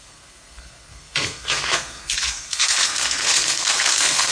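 Plastic instant-ramen packet crinkling as it is torn open: a few sharp crackles about one and a half seconds in, then a dense crinkling rustle for nearly two seconds near the end.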